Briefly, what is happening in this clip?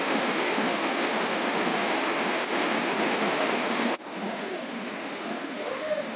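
Heavy rain falling on flooded ground, with rainwater gushing and splashing in a steady hiss.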